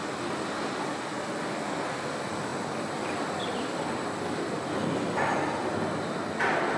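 Suspended monorail car running overhead as it pulls into a station: a steady rushing noise that swells twice near the end.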